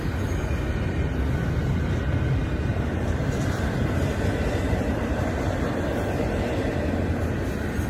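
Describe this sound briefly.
Florida East Coast Railway intermodal freight train's container cars rolling past at a grade crossing: a steady, unbroken rumble of wheels on rail, with thin high squealing tones from the wheels above it.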